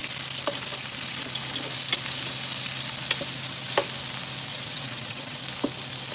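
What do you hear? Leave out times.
Minced garlic and sliced onion sizzling in hot oil in a metal pot: a steady hiss with scattered small clicks as a wooden spoon stirs them.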